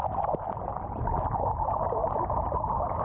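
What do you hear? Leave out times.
Steady, muffled rushing and gurgling of water picked up by a camera held under the surface beside a pedal-drive kayak's hull as it is pedalled along.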